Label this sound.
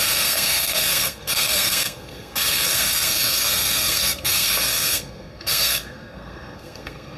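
spray bottle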